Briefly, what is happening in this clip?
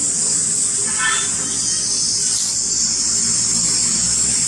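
Steady, high-pitched chorus of insects droning without a break in the surrounding forest.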